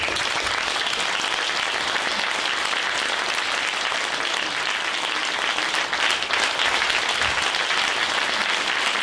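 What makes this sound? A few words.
audience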